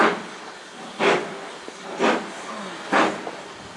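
Steam locomotive exhaust chuffing slowly and evenly, about one sharp beat a second, with a steady hiss between the beats.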